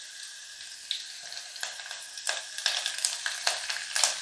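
A cumin-and-garlic tempering sizzling in hot oil, with crackles and small spits growing livelier about one and a half seconds in, as fresh chopped coriander leaves are dropped into the oil.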